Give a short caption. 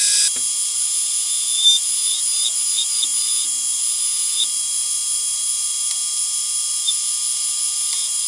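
Metal lathe running while a cutting tool turns a metal hammer head: a steady machine hum with a high-pitched cutting hiss, changing abruptly several times.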